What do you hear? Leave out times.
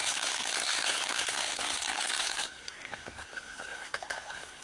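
Chopped garlic, green chillies, onion and bay leaves sizzling in hot oil in a small pot over a wood fire, stirred with a metal spatula.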